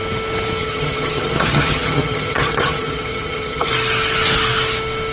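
Chalk on a blackboard: a few light taps and scratches as a word is finished, then about a second of steady scraping from about three and a half seconds in as a long line is drawn. A faint steady hum lies underneath.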